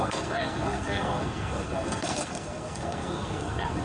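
Rattan sparring weapons striking in armoured combat: a sharp knock about a third of a second in, then a louder double knock a little past halfway, over faint distant voices.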